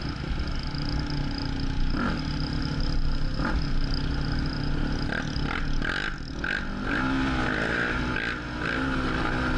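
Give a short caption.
Sport quad (ATV) engine running and revving up and down as it rides a rough dirt trail. Frequent knocks and rattles come from the bumps.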